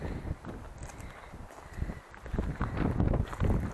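Footsteps on the loose stones and gravel of a steep rocky trail, irregular and heavier in the second half, with wind rumbling on the microphone.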